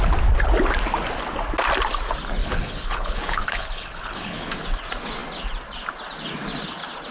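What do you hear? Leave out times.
Wading through a shallow gravel-bed river: water swishing and splashing around the legs.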